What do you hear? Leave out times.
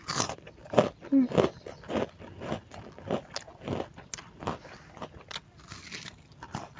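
Close-up eating sounds of a person chewing crispy fried eel in chilli sambal with rice.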